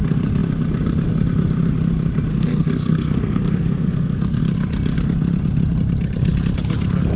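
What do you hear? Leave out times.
Outboard motor of a tiller-steered boat running steadily at trolling speed.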